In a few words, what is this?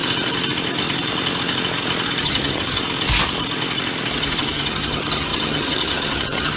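chainsaw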